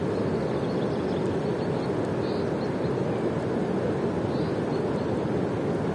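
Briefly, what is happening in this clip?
Steady rushing outdoor ambience.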